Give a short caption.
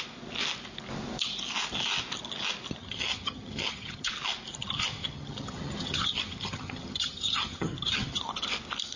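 Raw celery stick bitten and chewed close to the microphone.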